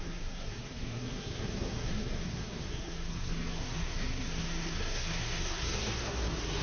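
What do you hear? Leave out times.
Steady rush of wind and road noise with an engine running underneath, heard from a camera riding on a moving vehicle through town streets.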